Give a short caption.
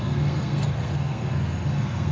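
Class 68 diesel locomotive's engine under power as it propels its train away, a steady low throb that slowly fades with distance.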